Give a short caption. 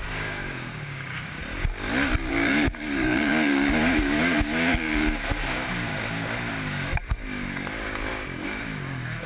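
Motocross dirt bike engine revving hard and easing off again and again as it runs along the track, with wind noise and sharp knocks from bumps.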